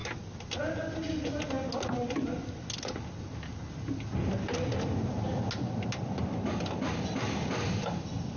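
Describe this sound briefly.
Socket wrench ratcheting in short runs of clicks while tightening the 12 mm mounting bolts of a Nissan YD25 diesel's fuel supply pump, with scattered metal-on-metal clicks.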